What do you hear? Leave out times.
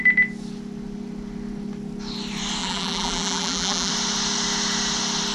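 A handheld EVP recorder playing back.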